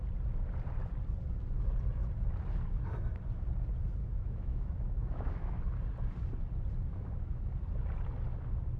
Molo, Punto Franco Nord, Trieste, Italy - at ground level
with ears (mics) close to the dock in massive white stones